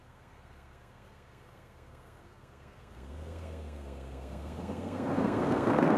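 BMW Z3 engine idling quietly at a standstill, then revving up as the car pulls away about two and a half seconds in. As it gains speed, wind rushing over the outside-mounted microphone and road noise build into a loud steady rush.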